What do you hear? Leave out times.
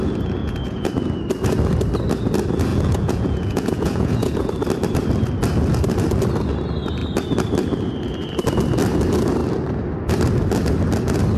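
Mascletà: strings of ground firecrackers (masclets) going off in a dense, continuous rapid-fire barrage of bangs.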